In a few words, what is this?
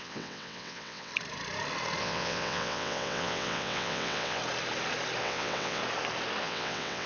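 outboard motor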